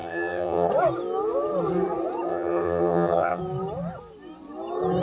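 A group of spotted hyenas calling together: overlapping rising and falling whoops and squeals, with low growling underneath. The calls ease off briefly about four seconds in, then pick up again.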